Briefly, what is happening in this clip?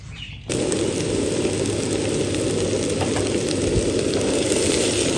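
Vegetables sizzling in a frying pan on a camp stove, a steady frying hiss.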